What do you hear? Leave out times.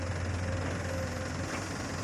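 Komatsu long-arm excavator's diesel engine running steadily under hydraulic work, with scattered short knocks and clicks as the bucket works the earth slope.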